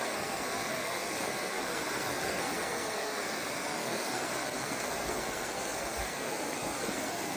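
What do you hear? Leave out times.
Steady rushing of running water, its tone shifting abruptly a few times.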